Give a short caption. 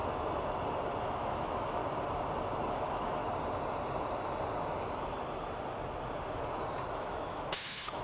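A lathe running steadily while an aluminum honeycomb and resin pen blank is hand-sanded with 240-grit sandpaper.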